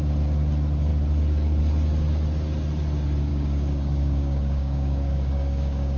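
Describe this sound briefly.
American Champion Decathlon's piston engine and propeller droning steadily inside the cockpit.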